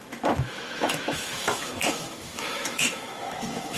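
Playing cards being handled and set down on the tabletop: a string of short, sharp clicks and taps, about six in four seconds, the loudest about two and three seconds in.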